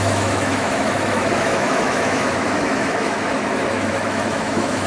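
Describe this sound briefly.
Rotary floor scrubbing machine running as its brush scrubs a foamy shag rug, a steady motor hum with a scrubbing hiss that starts suddenly.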